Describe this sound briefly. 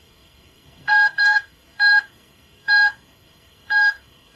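Sendo S360 mobile phone keypad beeps as its buttons are pressed: about two dozen short, evenly pitched beeps at irregular intervals, some in quick succession.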